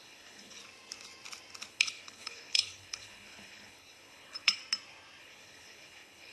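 A small spoon clinking and scraping against a glass bowl as dry seasoning is stirred together for a dipping sauce: a few sharp, scattered clicks.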